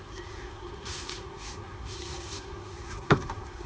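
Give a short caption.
A rag wiping a chainsaw guide bar: faint, uneven rubbing.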